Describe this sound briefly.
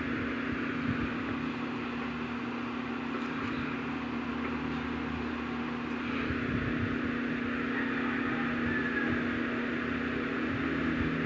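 Steady hum of a small motor with a constant low tone and an even airy hiss, unchanging throughout.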